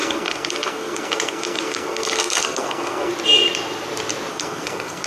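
Plastic wrapper of a Juzt Jelly gummy-bear packet crinkling and crackling as it is handled, a run of quick, scattered crackles.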